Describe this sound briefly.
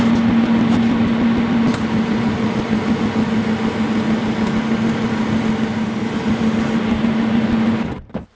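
A workshop power tool running with a steady hum.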